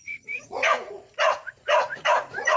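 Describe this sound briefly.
A female snake-hunting dog barking over and over, in runs of several barks with short pauses between, and a few thin high cries among them.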